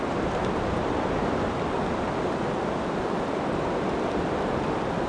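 Steady rush of river rapids, water running fast over rocks.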